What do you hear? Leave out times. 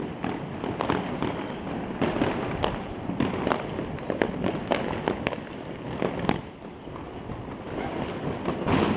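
New Year's fireworks and firecrackers going off all over the city: a continuous crackle of many bangs near and far.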